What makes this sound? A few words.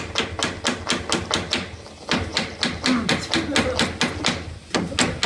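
hammer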